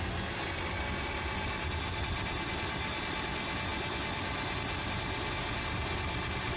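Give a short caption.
Handheld electric drum auger running steadily, its motor whining as the spinning cable works through grease in a kitchen sink drain line. The whine steps up slightly in pitch a couple of times.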